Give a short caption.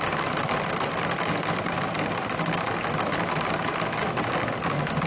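Rain falling on window blinds: a dense, steady tapping of many drops.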